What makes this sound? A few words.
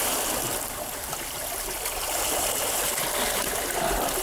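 ocean waves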